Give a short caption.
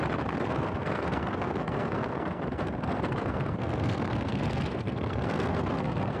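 Heavy wind buffeting on the microphone, mixed with road noise, from a car moving at speed with its window open.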